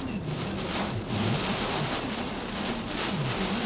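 Heavy rain pelting a moving car's roof and windshield, with the wipers sweeping. The hiss of the rain swells and dips, and a low wavering hum rises and falls beneath it.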